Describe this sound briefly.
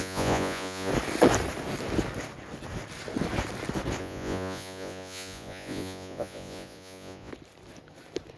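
Footsteps crunching and swishing through tall dry grass, irregular.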